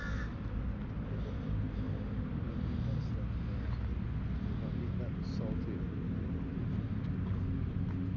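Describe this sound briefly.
Crows cawing.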